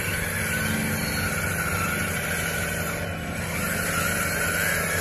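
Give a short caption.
Electric motors and gearing of a radio-controlled construction model whining as it is driven, the pitch rising and falling with the throttle, over a steady low hum.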